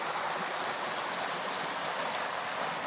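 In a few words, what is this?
river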